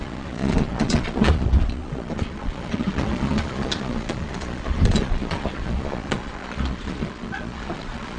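A Vancouver 34C sailing yacht moving through the sea, heard from inside the cabin: a low rumble of water along the hull with irregular knocks and clicks from the boat as it works in the waves.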